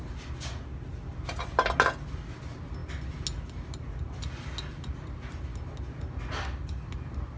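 Light clinks and scrapes of a metal spoon against a metal muffin tin and a plaster mold while zinc is ladled into the mold, with a louder cluster of clinks about one and a half seconds in.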